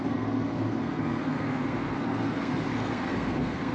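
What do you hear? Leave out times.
John Deere 6620 combine running steadily, its diesel engine and machinery making a constant mechanical drone.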